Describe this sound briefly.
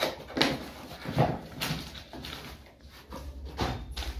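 Cardboard shipping package being cut and pulled open by hand: an uneven run of crackles, rustles and scrapes.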